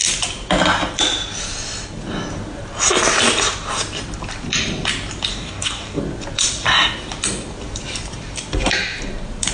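Oysters being shucked: a small knife scraping and prying against rough oyster shell and cutting the meat free of the shell, with shells clicking and clacking together. Irregular scrapes and sharp knocks.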